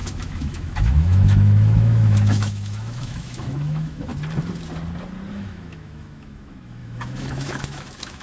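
Off-road 4x4's engine revving up hard about half a second in, then running at shifting revs and easing off near the end. Branches and brush scrape and knock against the body, most around the last second or two.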